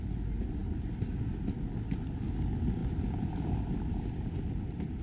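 Steady low rumble of wind buffeting a GoPro Hero 7's built-in microphone while walking, with faint footsteps on stone paving.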